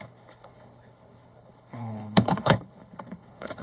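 Clicks and knocks of a plastic phone handset being handled, the two loudest close together a little over two seconds in, with a short vocal hum just before them.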